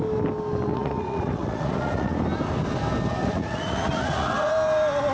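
Heavy, steady rush of a huge breaking wave and churning water, with wind buffeting the microphone. Long held tones that shift in pitch run over it, louder near the end.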